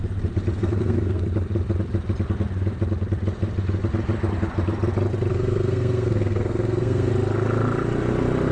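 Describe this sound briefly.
Motorcycle engine running steadily while being ridden.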